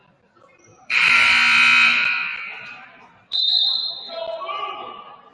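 Gymnasium scoreboard buzzer sounding about a second in, held for about a second and fading away in the hall's echo, followed about two and a half seconds later by a second, shorter high-pitched blast.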